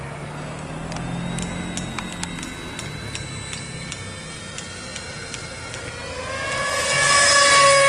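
Whine of the Depron foam RC jet's NTM 2830 brushless motor driving a four-blade pusher propeller in flight. It is faint at first and grows steadily louder over the last two seconds as the plane comes close.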